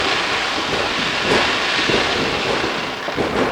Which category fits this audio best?
Soundscapes > Urban